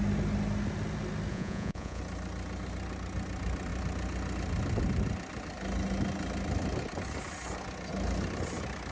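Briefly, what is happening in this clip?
Diesel engine of a 2015 Case 650L crawler dozer running at idle, a steady low engine note whose pitch steps a couple of times.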